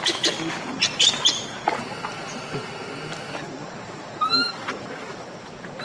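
Baby macaque giving a quick series of short, high-pitched squeals in the first second and a half, then two brief pitched calls later on.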